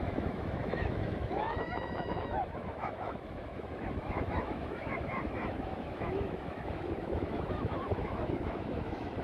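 Wind buffeting the microphone over the steady wash of ocean surf, with faint voices in the distance. About one and a half seconds in comes one brief high call whose pitch rises and falls.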